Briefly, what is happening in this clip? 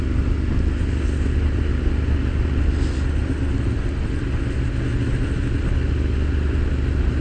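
Motorcycle engine running at a steady cruise, heard from the rider's seat with road and wind noise. Its pitch holds nearly level, with small rises and dips.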